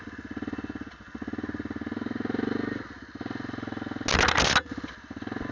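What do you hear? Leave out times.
ATV engine running under way on a dirt trail, its pitch rising and falling with the throttle.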